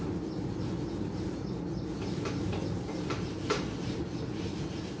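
Whiteboard duster wiping dry-erase marker off a whiteboard: faint rubbing with a few short squeaks, the clearest about three and a half seconds in.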